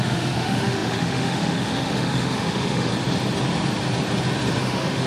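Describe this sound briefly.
Steady low hum with an even rushing noise.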